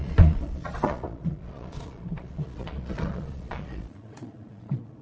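Household handling noises in a small hallway: a door opening and a series of knocks and thumps, the loudest about half a second in, as a big armload of laundry is gathered up and carried.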